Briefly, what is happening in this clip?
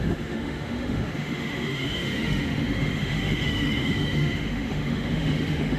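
Siemens Desiro Class 350 electric multiple unit pulling out of a station.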